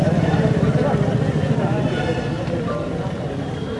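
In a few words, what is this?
vehicle engine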